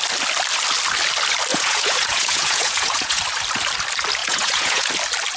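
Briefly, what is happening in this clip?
Shallow water trickling and babbling over stones in a low-flowing riverbed.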